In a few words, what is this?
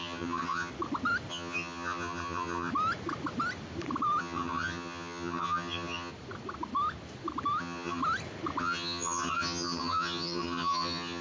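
pheasant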